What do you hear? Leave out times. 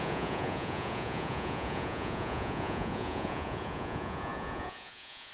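R44 subway train running into the station: a loud, steady rush of wheel and rail noise as the cars pass, with thin squeals as it slows.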